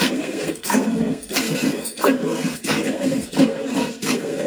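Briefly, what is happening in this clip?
Cow being milked by hand into a steel pail.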